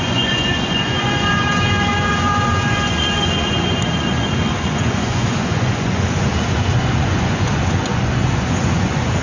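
Steady low droning background noise in a large, reverberant church interior, with a faint high whine of several steady tones over the first half.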